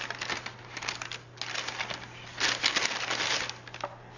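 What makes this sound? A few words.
paper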